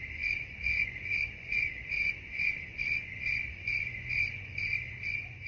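Single cricket chirping in a steady, even rhythm of about two chirps a second over a faint low hum: the night-time ambience of a sleeping scene.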